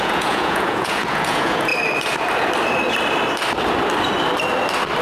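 Table tennis ball clicking off bats and the table in a rally, with several short high pings, over the steady echoing din of a large hall with other tables in play.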